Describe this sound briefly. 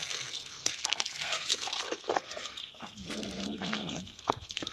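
Several cats chewing dry kibble: faint, quick crunching and clicking.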